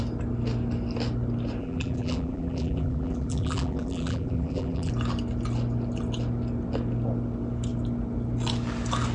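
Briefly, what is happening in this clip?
Close-miked chewing and crunching of a mouthful of raw salad vegetables, with many small crackly crunches and a few louder ones, over a steady low electrical hum.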